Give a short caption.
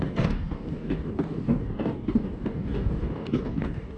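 Heritage railroad passenger coaches rolling past, their wheels clicking over rail joints over a steady rumble.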